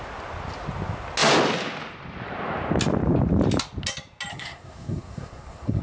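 A single shot from a Ruger American bolt-action rifle in .30-06 Springfield about a second in: a sharp, loud crack that rings off over about a second. A second or so later come several metallic clicks and clacks as the bolt is worked, ending in a short metallic ring.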